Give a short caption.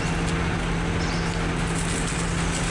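Outdoor ambience with a steady low hum.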